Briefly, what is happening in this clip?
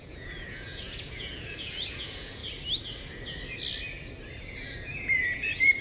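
Many birds chirping and trilling over a steady outdoor background hiss.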